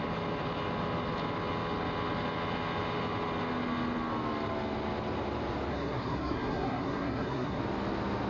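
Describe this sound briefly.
Motorboat engine running under way, with a steady rush of wind and water.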